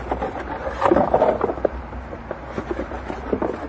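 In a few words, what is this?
packaging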